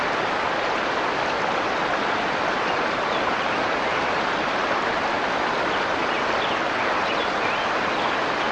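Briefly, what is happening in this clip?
Mountain creek flowing: a steady rush of water with faint, brief splashes over it.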